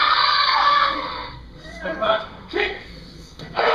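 Several children shouting and yelling at once, high-pitched and overlapping. Loud for the first second, then quieter with a couple of short shouts, and loud again near the end.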